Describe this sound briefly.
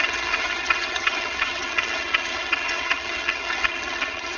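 Concert hall audience applauding.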